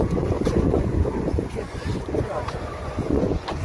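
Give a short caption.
Wind buffeting the microphone in an uneven, rumbling rush, with faint voices in the background.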